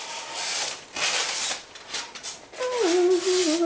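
Cardboard box and foam packaging rustling and scraping in bursts as a foam-packed vase is pulled out of the box. Near the end a woman's voice holds a falling note for about a second.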